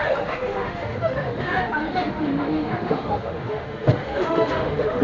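Many people chattering at once in a large dining hall, overlapping voices with no single speaker standing out. One sharp knock cuts through about three and a half seconds in.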